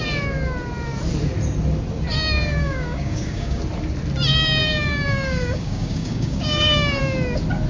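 Calico kitten meowing: four meows about two seconds apart, each falling in pitch.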